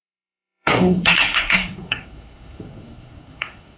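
A quick run of five or six sharp clicks or taps, then one more click near the end, over a faint low hum.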